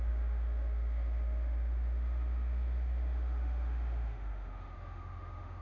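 Diesel engine of a front wheel loader running as it works a compost heap. A deep, steady rumble drops off about four seconds in to a quieter running sound, with a faint whine that rises and falls.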